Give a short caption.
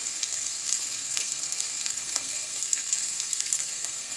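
Oil sizzling steadily in a stainless steel kadai, frying onions and green chillies with freshly added grated raw banana.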